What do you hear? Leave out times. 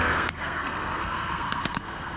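A road vehicle passing.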